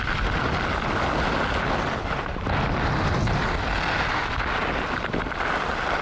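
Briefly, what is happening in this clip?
Wind rushing over an action camera's microphone during a fast ski descent, with the skis hissing and scraping over packed snow. A steady, loud noise with a low rumble, unbroken by any voice.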